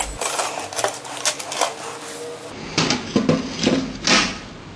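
LEGO Technic plastic gears and bricks clicking and rattling as the gearbox is turned and handled by hand to test that it turns freely: a run of light clicks, with one sharper click about four seconds in.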